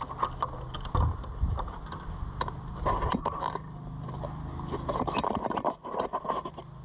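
Footsteps and irregular clicks and scuffs of a handheld camera being carried while walking outdoors, over a steady low hum.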